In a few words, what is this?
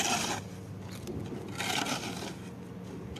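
scraping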